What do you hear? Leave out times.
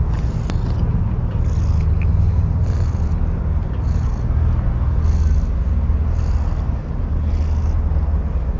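Black-and-white cat meowing and purring while being stroked, over a steady low rumble.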